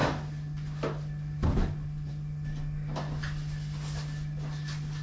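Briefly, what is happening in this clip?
Plastic crates knocking and clattering as they are handled.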